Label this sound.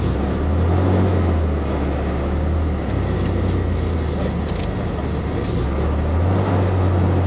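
aircraft engine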